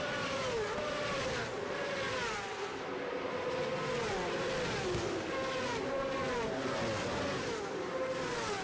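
Racing superbikes passing one after another at full speed, their high-revving engines overlapping. Each engine note falls in pitch as the bike goes by.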